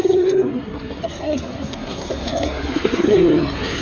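Domestic pigeons cooing: a long rolling coo at the start, shorter coos in between, and another long coo about three seconds in.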